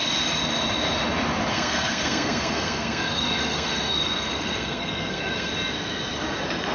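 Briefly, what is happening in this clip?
Freight train cars rolling past on steel rails with wheel squeal: high, steady squealing tones that come and go over the rumble of the wheels.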